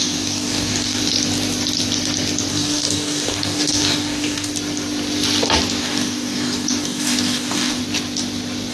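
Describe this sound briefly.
Chicken pieces deep-frying in hot oil in an iron kadai: a steady sizzle with many small crackles and pops, slowly growing quieter, as the fried pieces are lifted out with a metal slotted spoon.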